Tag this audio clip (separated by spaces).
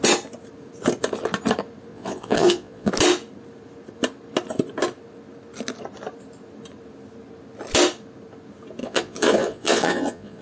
click closing hit impact lid metal small thud